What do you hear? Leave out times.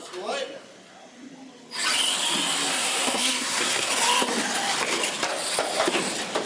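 Two radio-controlled Pro Mod monster trucks racing on a concrete floor: electric motors whining and tyres scrubbing.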